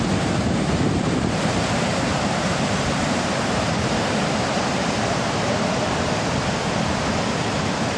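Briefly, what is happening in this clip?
Atlantic surf breaking on a beach: a steady rush of waves, with wind on the microphone.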